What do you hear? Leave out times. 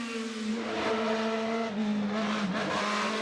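Racing car engines at high revs climbing a hillclimb course: the pitch rises steadily under full throttle and drops sharply at each upshift, several times over.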